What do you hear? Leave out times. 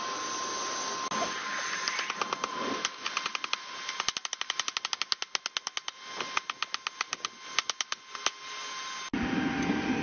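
Hand hammer striking red-hot 5160 steel on an anvil in rapid, even blows, two long runs with a short pause, hammering in the knife's edge bevels. Before and after the hammering, a steady hum with a constant low tone, typical of a coal forge's air blower.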